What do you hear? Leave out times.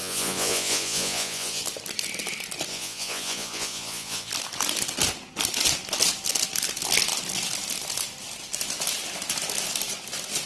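A thin plastic sheet crinkling and rustling as hands lift it and roll it over, with dense small crackles.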